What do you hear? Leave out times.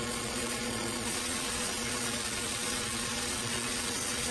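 Steady electrical hum from a small plasma-globe flyback transformer and its driver while it draws a high-voltage arc.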